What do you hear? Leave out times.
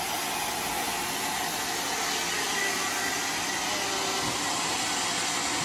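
Sawmill saw running steadily through a flood-soaked, partly rotten wadang log as the log carriage feeds it past the blade, a continuous even hiss.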